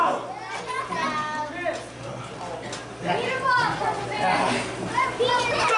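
Children in an audience shouting and cheering in high voices, with a low steady hum underneath.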